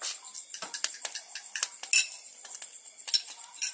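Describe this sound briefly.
Oil heating in a frying pan on a gas burner, giving scattered small pops and crackles that grow more frequent.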